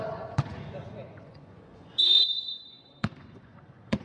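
A referee's whistle gives a short, shrill blast about two seconds in, ringing on briefly in the gym. A basketball bounces on the hardwood court once before it and once after it.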